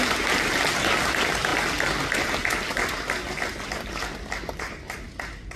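Audience applauding. The clapping fades and thins to scattered single claps near the end.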